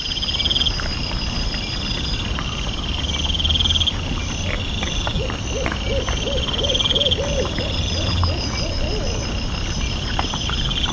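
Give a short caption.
Night insects chirping.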